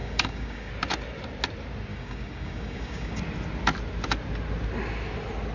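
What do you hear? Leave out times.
A motor vehicle's engine running nearby.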